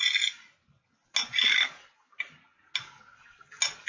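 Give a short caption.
A person eating close to the microphone: wet chewing and lip-smacking in irregular short bursts with brief pauses between them.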